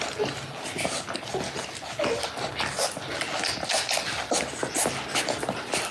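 Dalmatian puppies suckling from their mother: a run of irregular, quick wet smacks and clicks.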